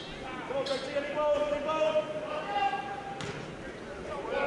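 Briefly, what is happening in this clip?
A basketball bounced a few times on a hardwood gym floor, each knock ringing briefly in the hall.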